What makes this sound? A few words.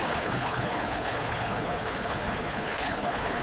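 noise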